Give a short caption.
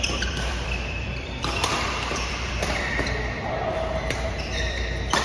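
Badminton rackets striking the shuttlecock in a doubles rally, several sharp hits at irregular intervals, with short squeaks of court shoes on the mat between them.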